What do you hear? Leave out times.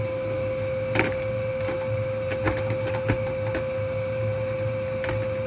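Model train running on the layout: a steady electric motor whine over a low hum, with scattered light clicks.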